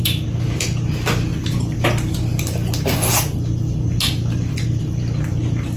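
Wet squishing and short crackling clicks as boiled crawfish are peeled by hand and food is dipped into sauce, a few separate clicks spread through, over a steady low hum.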